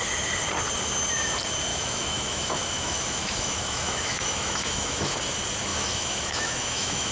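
A steady, high-pitched chorus of insects in several held tones, with footsteps on a paved path about once a second. In the second half a quick run of short falling chirps repeats about twice a second.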